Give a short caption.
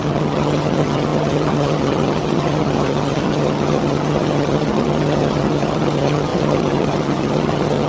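Steady, even rushing noise with no distinct events, like rain or running water.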